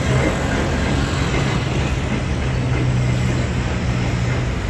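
Freight train of loaded car-carrier wagons rolling away along the track: a steady rumble with a low hum underneath.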